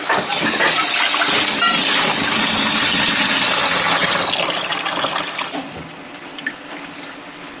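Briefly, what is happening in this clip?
Restaurant kitchen work: water running from a tap in two spells.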